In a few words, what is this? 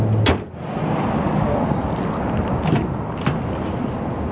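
hybrid car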